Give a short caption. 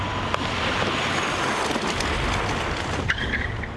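Wind rushing over the onboard camera's microphone on a homemade electric go-kart, with a faint steady high whine.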